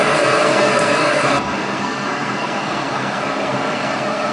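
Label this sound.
hiss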